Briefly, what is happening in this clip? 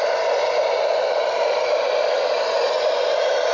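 Radio-controlled scale Volvo L250G wheel loader pulling a loaded dump trailer over gravel: a steady, high motor-and-gear whine.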